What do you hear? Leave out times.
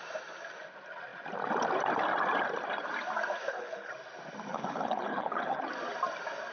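Scuba diver's regulator underwater.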